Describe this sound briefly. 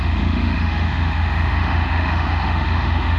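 Air ambulance helicopter hovering low as it takes off: a loud, steady rotor beat with turbine noise.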